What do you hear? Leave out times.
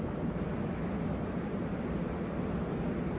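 Tangara double-deck electric train pulling out of an underground station platform: a steady, loud rumble of motors and wheels, echoing off the station walls.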